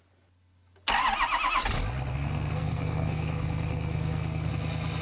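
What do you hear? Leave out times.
Straight-piped, DPF-deleted Ford 6.7 L Power Stroke V8 turbodiesel cold-started.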